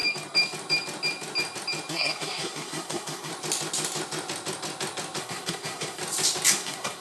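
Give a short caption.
CNY E900 computerized embroidery machine stitching a design at a fast, steady rate.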